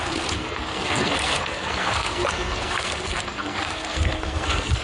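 Shallow seawater swishing and splashing around the legs of someone wading through it, with wind on the microphone and a few low thumps near the end.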